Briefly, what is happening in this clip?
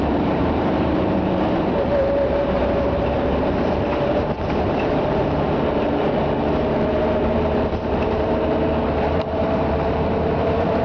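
Scania K93CRB bus's rear-mounted nine-litre diesel engine and driveline heard from inside the saloon while under way, a steady low rumble with whining tones that climb slowly as it pulls.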